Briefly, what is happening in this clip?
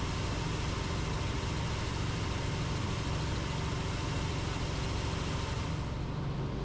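Helicopter in flight: the loud, steady drone of its engine and rotor, with a strong low hum under an even hiss. The hiss thins briefly a few times.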